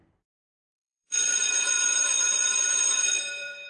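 A bell rings loudly for about two seconds, starting after a second of silence, then fades away.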